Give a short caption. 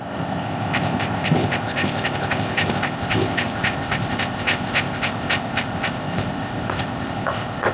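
Kitchen knife chopping ginger finely on a wooden cutting board: a quick, even run of light taps of the blade on the board.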